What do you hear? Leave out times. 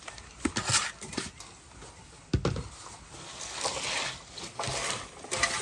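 Hands tossing and mixing shredded raw cabbage and carrot in a large metal basin: irregular crisp rustling and crunching made of many small clicks.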